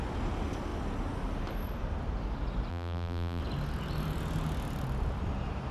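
Street traffic: a steady low rumble of passing vehicles. One engine hum stands out about three and a half seconds in.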